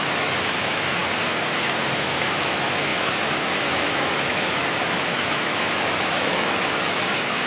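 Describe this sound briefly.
Small waterfall cascading over rocks, a continuous even rush of falling and splashing water.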